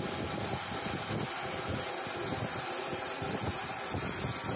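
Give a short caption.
Angle grinder with an abrasive disc grinding a steel hydraulic jack shaft as it turns in a lathe, a steady hissing grind over the running lathe.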